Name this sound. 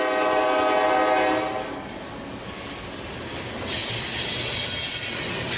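freight train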